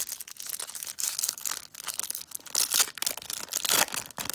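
Foil-lined wrapper of a Topps baseball card pack being torn open and crinkled by hand: a dense run of sharp crackles, loudest about three and four seconds in.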